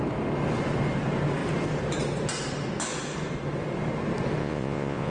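Steady ventilation noise with a low hum, and a few brief scraping clicks about two and a half seconds in from steel dissecting instruments cutting a tissue fragment on a plastic cutting board.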